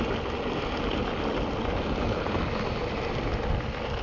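Wind buffeting the camera microphone as a mountain bike descends at speed, with its tyres rolling over a loose gravel track: a steady, dense rushing noise.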